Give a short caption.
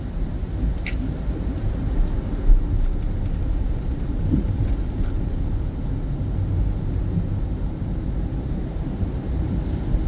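Car driving on city streets, heard from inside the cabin: a steady low rumble of road and engine noise.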